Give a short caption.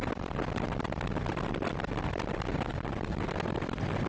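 Motorcycle running at road speed, its engine drone mixed with wind rushing over the microphone.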